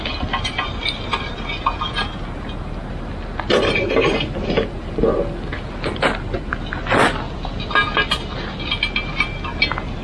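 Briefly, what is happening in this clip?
Small metal shovel scooping hot coals from a steel fire pit and tipping them onto the cast-iron lid of a Lodge Cook-It-All. Coals clink and scrape irregularly.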